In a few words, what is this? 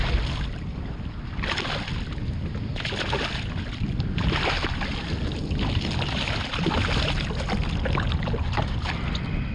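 fish splashing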